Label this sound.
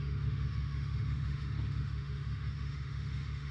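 model locomotive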